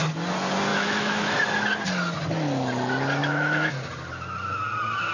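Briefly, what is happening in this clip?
A car engine with a low steady drone.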